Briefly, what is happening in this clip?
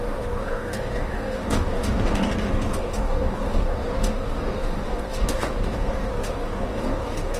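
Electric tram heard from the driver's cab as it pulls away from a green light and runs along the track: a steady low rumble under a constant hum.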